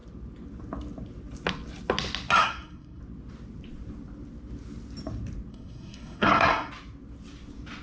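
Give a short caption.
A metal fork scraping and clinking against a plate as cooked chicken is pulled apart, in short irregular clicks and scrapes.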